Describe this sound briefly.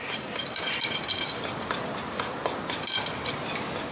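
Scattered light clicks and taps as a wooden table leg is turned on a stool and brushed with paint.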